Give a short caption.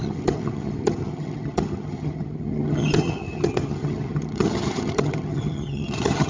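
A fireworks display: a steady run of sharp bangs and crackling from bursting shells, with several whistles that fall in pitch.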